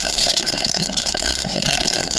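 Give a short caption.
Bicycle rolling over a gravel forest track: a steady crunch of tyres on loose gravel with small knocks and rattles, picked up by a camera mounted on the handlebars.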